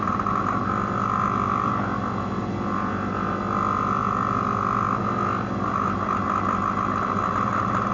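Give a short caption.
Two small loudspeakers, each with a mirror mounted on its cone, humming steadily as an amplified function generator drives them with low sine waves: one at 100 Hz.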